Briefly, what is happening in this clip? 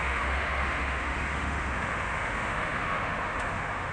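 Road traffic noise: a vehicle passing on the road.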